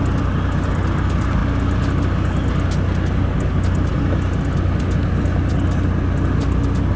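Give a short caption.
Steady low hum of an idling engine, even and unbroken, with scattered faint clicks on top.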